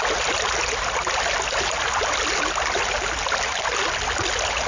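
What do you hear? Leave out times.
Shallow stream running over stones and riffles, a steady rushing and trickling, with a low steady rumble underneath.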